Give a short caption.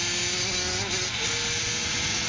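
Racing kart engine at full throttle.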